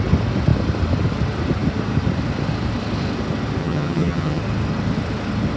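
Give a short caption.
Small engine running steadily, the power unit of a trailer-mounted pump puller as it feeds flexible drop hose down a well.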